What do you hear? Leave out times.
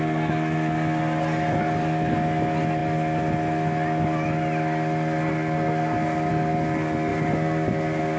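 Engine of a passenger motorboat running at a steady cruising speed, a constant even drone, with water rushing along the moving hull.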